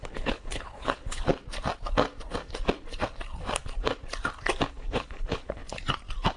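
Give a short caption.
Shaved ice coated in matcha and milk powder being bitten and chewed in big mouthfuls.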